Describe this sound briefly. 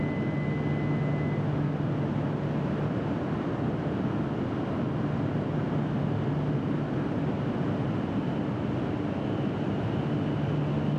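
Steady hum and rush of a Shinkansen train standing at the platform, its onboard equipment running.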